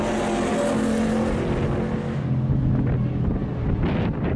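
Race pickup truck engines running, a steady engine drone with a rushing, wind-like hiss over the first half.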